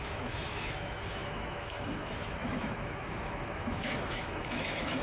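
Steady, high-pitched chorus of insects, with a few faint rustles or knocks near the end.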